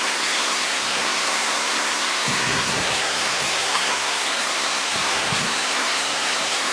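Steady, even hiss of outdoor background noise, with one short, sharp note about three and a half seconds in and a few faint low thumps.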